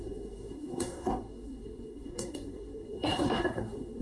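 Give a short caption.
Flour being sifted through a wooden-rimmed hand sieve over a large aluminium basin.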